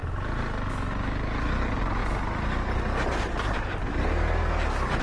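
KTM 390 Adventure's single-cylinder engine running under load on a rough dirt trail, its note rising and falling with the throttle.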